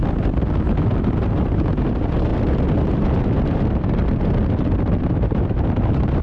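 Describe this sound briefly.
Stock car running at racing speed around an oval, heard from inside its stripped-out cabin: a loud, steady mix of engine and road noise with wind buffeting the microphone.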